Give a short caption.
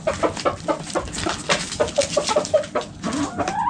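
Hens clucking while pecking at grain and vegetables in a plastic dish: runs of quick clicks from beaks striking the dish and ground, with bursts of clucking several times.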